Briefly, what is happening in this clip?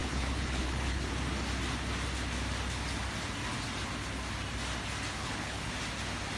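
Street traffic on a wet road: a steady hiss of rain and tyres on wet tarmac.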